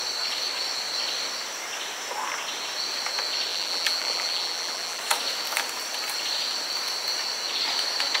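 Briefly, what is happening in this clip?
Forest insects making a steady high buzz that stops and starts again several times. Under it are faint scattered clicks and knocks from bamboo poles being handled.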